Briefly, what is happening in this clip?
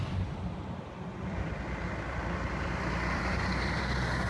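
Lorries passing one after another with engines running, each swelling and fading as it goes by. Truck horns sound.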